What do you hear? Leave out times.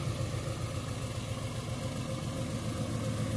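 GE ES43BBi diesel-electric locomotive.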